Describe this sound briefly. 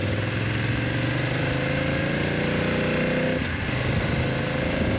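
Motorcycle engine being ridden.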